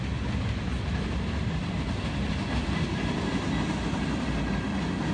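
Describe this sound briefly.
Freight cars of a Union Pacific mixed freight rolling past close by: a steady heavy rumble of steel wheels with clickety-clack over the rail joints.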